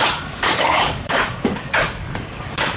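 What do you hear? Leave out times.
Steel trowel slapping and scraping wet cement mortar onto a concrete countertop.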